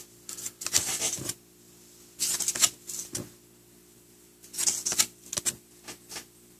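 Glossy hockey trading cards sliding and flicking against each other in the hands as they are flipped through, in three short bursts of rustling and clicking.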